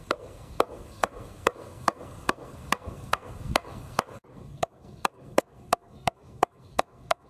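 Large knife chopping on a wooden cutting board, mincing red chilies and fish into a paste: steady, evenly spaced chops, about two to three a second.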